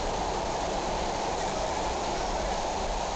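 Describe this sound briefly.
Steady, loud running noise of a SEPTA Broad Street Line subway train, heard from inside the car as it runs along the track.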